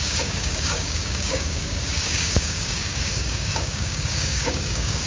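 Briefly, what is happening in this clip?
Ginger chicken sizzling in a nonstick wok as a spatula stirs and tosses it, with a steady hiss of frying.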